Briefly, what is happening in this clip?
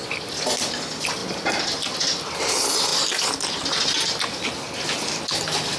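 Chopsticks and tableware clinking and tapping against ceramic noodle bowls during a meal.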